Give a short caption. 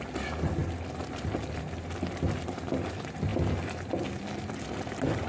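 Pot of rice boiling in water, a steady bubbling sizzle.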